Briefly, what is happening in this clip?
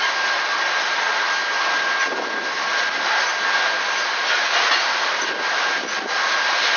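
Coal hopper cars of a freight train rolling past: a steady rattle and rumble of steel wheels on rail, with a thin steady high-pitched tone over it and an occasional click.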